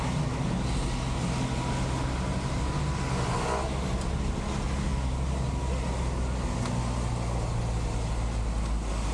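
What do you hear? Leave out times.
Truck engine running with road noise, heard from inside the cab while driving slowly in city traffic: a steady low drone.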